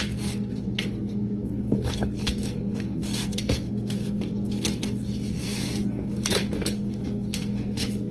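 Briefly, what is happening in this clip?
A knife cutting through the crumbly baked crust of an apple pie pizza on a metal pizza pan: a steady run of small crunches and scrapes, with a few sharper clicks where the blade meets the pan. A steady low hum lies underneath.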